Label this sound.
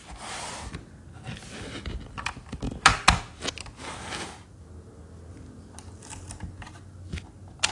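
desk fan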